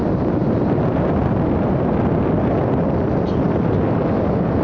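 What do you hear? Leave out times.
Fishing boat under way: its engine running steadily under loud wind on the microphone and water rushing past the hull.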